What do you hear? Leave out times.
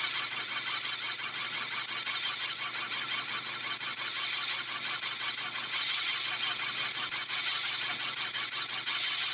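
Metal lathe cutting a large steel clutch hub, the tool squealing steadily as it takes the cut, over a steady low hum from the lathe.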